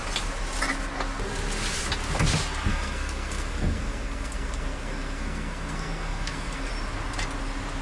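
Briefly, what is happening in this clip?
Handling noises.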